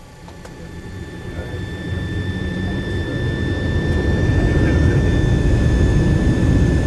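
Avro RJ100's four Lycoming LF507 turbofans spooling up to takeoff power, heard from inside the cockpit. The low rumble grows steadily louder, and a steady high whine comes in about one and a half seconds in.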